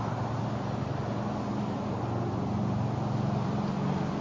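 Parked school bus's engine idling, a steady low hum.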